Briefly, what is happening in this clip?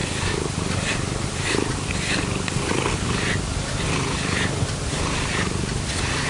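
Domestic cat purring steadily and softly, close up, while being brushed.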